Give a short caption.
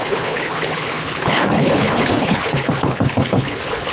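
Wet Quikrete 5000 concrete being dumped into a plastic mould and worked with a trowel: irregular wet slops and scrapes.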